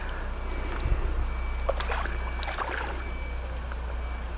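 A hooked carp being played at the surface of a pond, water sloshing and splashing lightly, over a steady low rumble.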